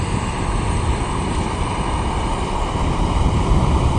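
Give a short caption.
Whitebait fritter sizzling in butter in a frying pan over a gas cartridge stove, a steady hiss.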